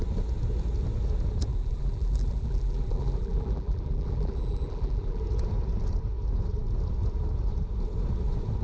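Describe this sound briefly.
Wind rushing over a GoPro's microphone on a bicycle at racing speed: a loud, steady low rumble with faint, scattered ticks.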